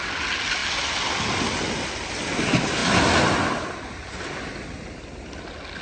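Small waves washing in and draining back through a thick mat of sea spaghetti seaweed over a pebble beach, a rushing, seething wash. One surge builds to its loudest about two and a half seconds in, falls away, and the next starts to come in near the end.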